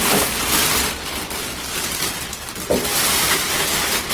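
Clear plastic wrapping rustling and crinkling as bench parts are pulled out of a plastic bag and handled.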